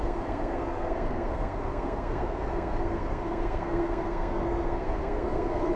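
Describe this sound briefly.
London Underground Jubilee line train (1996 Tube Stock) running, heard from inside the carriage.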